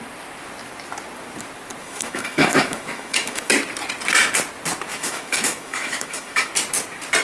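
Bearded collie puppies and an adult bearded collie playing and scuffling: irregular light clicks, taps and scuffles of paws and bodies on the floor and bedding, starting about two seconds in.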